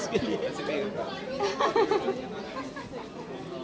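Indistinct chatter: several people talking at once in the background, no single voice clear.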